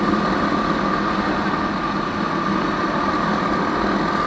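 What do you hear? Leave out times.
Quad bike engine running steadily as it rides along a dirt track.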